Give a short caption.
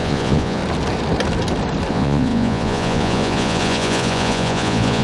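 Heavy rain falling steadily on a car's roof and windows, heard from inside the car.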